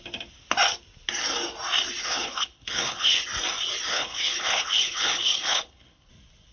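Metal spoon scraping and stirring melting jaggery in a metal kadhai as it is cooked down to a syrup. A few short strokes come first, then steady scraping for about four and a half seconds with a brief break near the middle, and it stops about five and a half seconds in.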